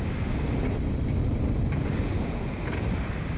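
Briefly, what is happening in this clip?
Low, uneven rushing and rumbling of air buffeting the rocket and its onboard microphone high in the thin upper atmosphere.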